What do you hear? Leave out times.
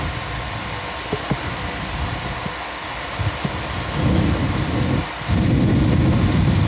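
Steady hiss with a faint electrical hum from an open audio line.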